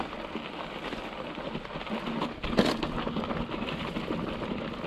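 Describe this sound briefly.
Hardtail mountain bike rolling over dry grass and loose rock.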